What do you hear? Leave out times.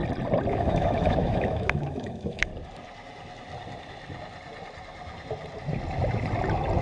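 Scuba regulator exhaust.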